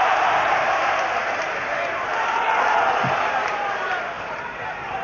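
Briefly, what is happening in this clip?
Boxing arena crowd noise: a mass of spectators' voices shouting and calling out, swelling and fading in waves.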